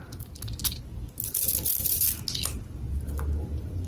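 A perfume atomizer spritzing onto skin: a few quick, hissing sprays close together about halfway through, with faint clicks of the bottle being handled before them. The bottle is a 30 ml Dolce & Gabbana The Only One.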